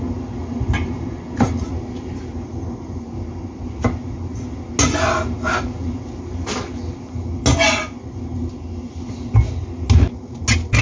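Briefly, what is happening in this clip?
Chinese cleaver chopping on a thick wooden chopping board.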